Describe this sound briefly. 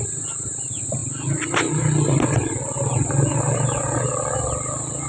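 Steady, high-pitched chorus of insects chirring without a break.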